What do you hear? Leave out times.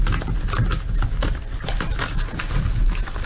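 A trading-card hobby box and its packaging being torn open and handled by gloved hands: irregular tearing, crinkling and scraping with a number of sharp clicks and knocks.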